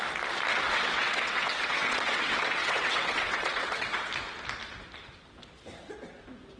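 Theatre audience applauding: clapping breaks out sharply just after the start, holds for about five seconds, then dies away.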